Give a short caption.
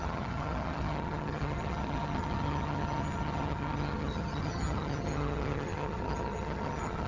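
Universal U650 tractor's four-cylinder diesel engine running steadily under load while pulling a seed drill, a loud even drone with a faint wavering whine above it.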